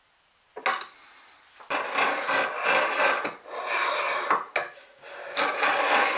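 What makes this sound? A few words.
knife sharpener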